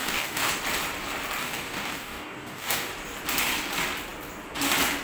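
Clear plastic packing crinkling and rustling as it is handled, in several short bursts.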